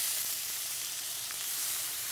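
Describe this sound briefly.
Honey-barbecue-glazed salmon fillets sizzling in a hot ridged grill pan.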